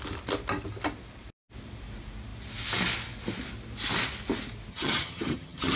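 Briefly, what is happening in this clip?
Hands squishing, stretching and pressing slime in glass bowls: a dense, irregular run of wet crackles, clicks and small pops.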